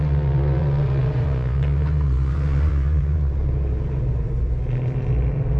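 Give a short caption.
Ford Mustang engine rumbling steadily, heard from inside the cabin with the window down, as the car creeps along in low gear in slow traffic.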